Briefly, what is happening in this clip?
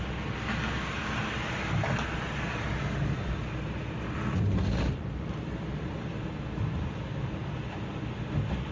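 Steady low drone of a car's engine and tyres heard from inside the moving car, broken by a few short thumps.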